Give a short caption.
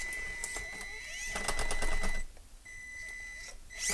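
A TRX4M micro crawler's PN Racing 63-turn 180 brushed motor and crawler gears give a thin steady whine as the truck climbs, with tyres clicking and scrabbling on the rock steps.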